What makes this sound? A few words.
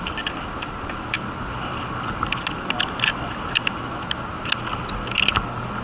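rigging hardware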